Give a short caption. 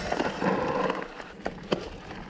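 Mountain bike rolling down a rough dirt trail: the tyres rumble over the ground and the bike rattles and knocks over roots and bumps, with wind buffeting the camera microphone.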